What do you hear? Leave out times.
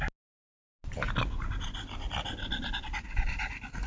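A French bulldog panting quickly with its tongue out after exertion.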